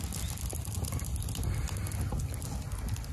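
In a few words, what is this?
bonfire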